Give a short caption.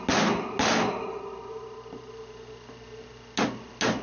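A hammer taps a steel socket used as a seal driver, seating a shaft lip seal into a Hydro-Gear hydraulic pump's aluminium case. It strikes in quick runs of three to six blows with short pauses between them, and each blow rings briefly like metal.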